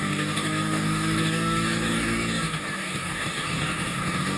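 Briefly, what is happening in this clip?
Yamaha snowmobile engine running hard through deep snow.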